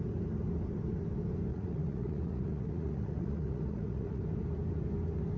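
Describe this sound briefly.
Jet airliner in flight heard from inside the cabin at a window seat over the wing: a steady, low drone of jet engine and airflow noise.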